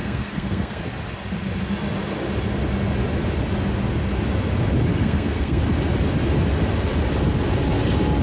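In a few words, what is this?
freight train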